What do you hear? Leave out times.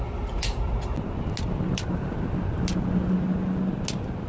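Kitchen scissors snipping grilled pork belly into pieces, with a sharp click each time the blades close. There are about a dozen cuts at an uneven pace.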